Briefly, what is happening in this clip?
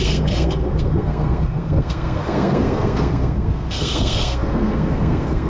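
A boat's engine running steadily under wind buffeting on the microphone, with water noise around the hull.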